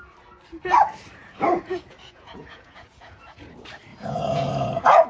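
Dogs barking during rough play: two short barks in the first two seconds, then three loud barks in quick succession near the end over a steady rumble.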